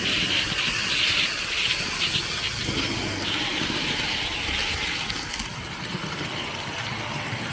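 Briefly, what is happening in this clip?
Märklin H0 model train running on the layout's track.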